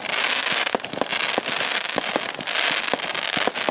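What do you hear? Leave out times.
WCKD Energyzer and Megatron consumer firework cakes firing together: a rapid, continuous stream of shot pops and crackling bursts.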